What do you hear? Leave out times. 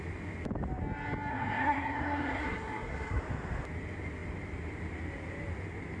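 Train rumbling steadily with an electric locomotive's horn blown several times.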